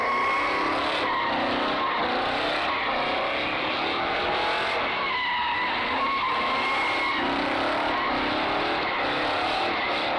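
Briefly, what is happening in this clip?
Chevrolet Silverado pickup doing donuts: its tyres squeal in a continuous wavering screech over the engine, which revs up and down again and again.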